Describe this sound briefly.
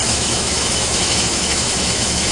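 Aluminum MIG welding arc burning steadily as a constant, even hiss, with a low steady hum beneath it.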